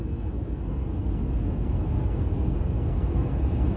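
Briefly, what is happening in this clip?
Jet airliner cabin noise on approach: the engines and the rushing air make a steady low roar.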